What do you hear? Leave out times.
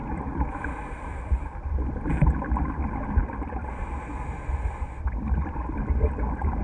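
Scuba breathing heard underwater.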